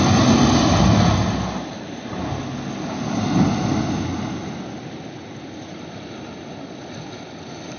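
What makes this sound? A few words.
ocean waves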